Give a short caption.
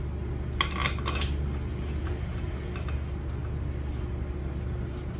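Light metallic clinks of steel head bolts being handled and dipped in oil.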